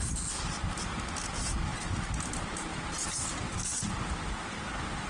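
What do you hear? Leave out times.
Handling noise of wooden ice-cream sticks and a hot glue gun being worked by hand: soft knocks and rumble throughout.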